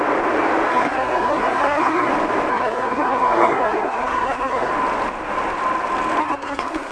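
Boeing 777F freighter's GE90 turbofan engines running at low power as the aircraft slows and turns off the runway after landing: a steady jet roar with a steady whine, easing off near the end.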